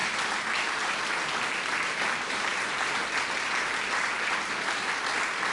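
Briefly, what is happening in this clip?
Audience applauding after a concert piece: a short hush.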